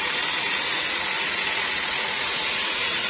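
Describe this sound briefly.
Band sawmill blade cutting lengthwise through a large, very hard log. It makes a steady, even sawing noise with a high ringing whine that holds throughout.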